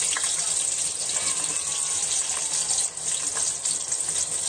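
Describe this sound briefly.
Sliced onions frying in hot oil: a steady sizzle with scattered crackles.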